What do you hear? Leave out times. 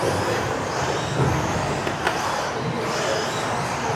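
Several electric modified-class 1:10 RC off-road buggies racing together, their motors giving overlapping whines that rise and fall as the cars accelerate and brake, over the hiss of tyres on the floor.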